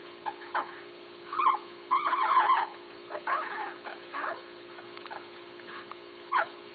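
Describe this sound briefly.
Basset hound puppies whimpering and squeaking in short, high, wavering calls.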